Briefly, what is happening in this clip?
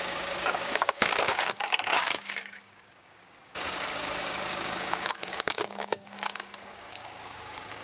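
Plastic toys cracking and snapping under a rolling car tyre: about five separate bursts of crunching and breaking, with a car engine running steadily between them and abrupt cuts from one crush to the next.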